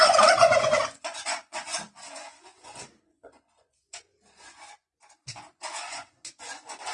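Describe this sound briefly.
Domestic turkeys gobbling several times.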